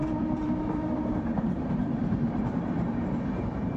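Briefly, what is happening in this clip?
Express passenger train passing at speed behind a WAP-7 electric locomotive.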